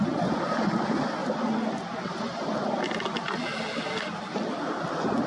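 Wind and lapping water, a steady rushing hiss, with a short run of sharp clicks about three seconds in and one louder click a second later.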